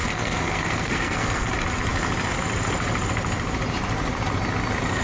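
A boat's engine running steadily at low revs.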